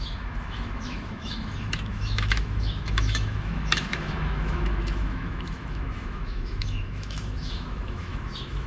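Small birds chirping on and off, with a few sharp clicks of a metal spoon against a ceramic bowl as a person eats soup.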